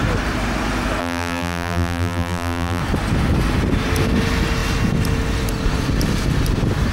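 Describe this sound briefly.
Distant Lamborghini Gallardo V10 engine on track, its note climbing in pitch as it accelerates, heard through heavy wind rumble on the microphone.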